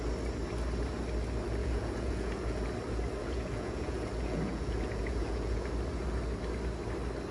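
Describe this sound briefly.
HiDow handheld percussion massage gun running with a steady low buzz, its ball head pressed against a person's side and back.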